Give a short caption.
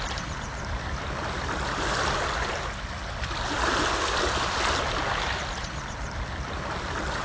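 Low hum of a motorboat's engine out on the lake.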